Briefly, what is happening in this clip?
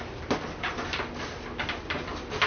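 Frozen sliced baby portobello mushrooms being shaken out of a plastic zip-top bag onto a freeze-dryer tray and spread by hand: crinkling plastic and an irregular patter of small clicks and rustles.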